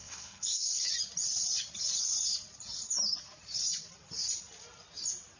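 Macaque giving a run of shrill squeals, about eight in quick succession, some sliding down in pitch.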